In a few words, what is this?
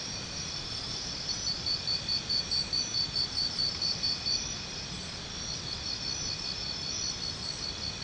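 cricket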